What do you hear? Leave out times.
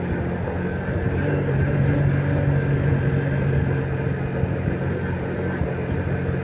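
Yamaha Vega underbone motorcycle engine running under way, its note rising and falling with the throttle over wind and road noise.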